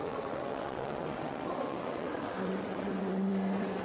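A cello holding one low note that begins about two and a half seconds in and swells slightly before the end, over a steady background murmur.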